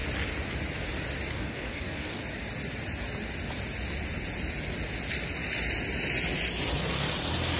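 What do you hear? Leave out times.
Steady hiss of a wet street.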